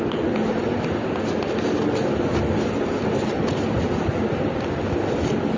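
Paper being handled and folded by hand for origami: scattered soft crinkles and rustles over a steady low background rush.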